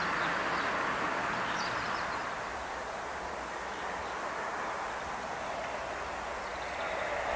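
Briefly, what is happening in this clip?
Rail noise of express trains on a high-speed main line.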